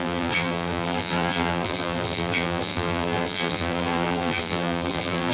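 Light, irregular clicks of a computer keyboard and mouse, spread through the whole stretch.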